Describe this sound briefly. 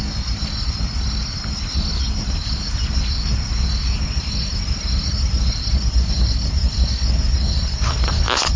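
Insects chirping steadily in a fast, even pulse, over a low rumble on the microphone.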